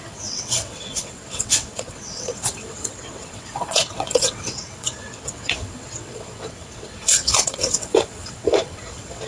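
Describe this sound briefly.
Close-miked eating by hand: soft wet chewing and mouth clicks, coming as scattered, irregular ticks and smacks over a near-silent background, as mouthfuls of rice and fish curry are eaten.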